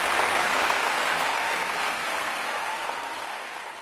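A large audience applauding, the clapping dying away gradually.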